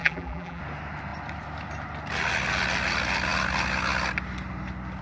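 Two-speed conventional fishing reel cranked in low gear against a hooked shark, a gritty mechanical whirr that stops and starts again about two seconds in, with a sharp click near the start.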